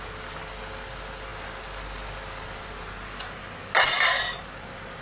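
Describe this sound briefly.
A metal ladle clattering into a wide aluminium cooking pan heaped with greens.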